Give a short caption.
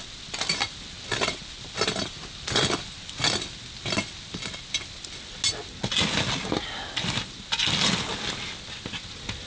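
Ash and glowing embers being scraped and raked over a clay hearth floor.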